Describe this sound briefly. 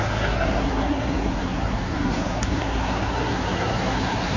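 City bus and cars driving through deep snow: steady engine rumble and tyres on snow.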